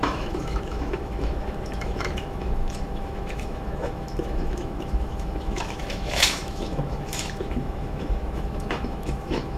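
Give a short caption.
Close-miked eating sounds: chewing and wet mouth clicks.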